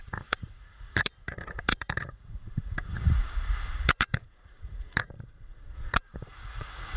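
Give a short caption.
Handling noise on a carried camera: irregular sharp clicks and knocks with rustling in between.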